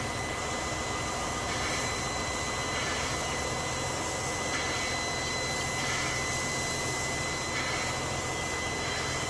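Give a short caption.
Steady hissing roar from a standing steam locomotive and a running crane truck, with a high whistling tone held throughout and a low engine hum underneath.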